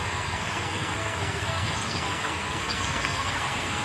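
Steady, quiet background noise with a faint low hum, and a few brief, faint high-pitched chirps around the middle.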